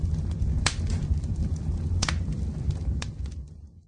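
Low rumbling drone with a few sharp, scattered crackling snaps over it, fading out at the end.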